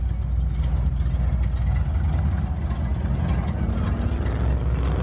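Car engine idling, a steady low rumble.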